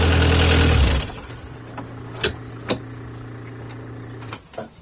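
Universal M30 inboard marine diesel running, heard from inside the boat's cabin, then cut off about a second in. A quieter steady hum with a couple of faint clicks carries on for about three more seconds before stopping.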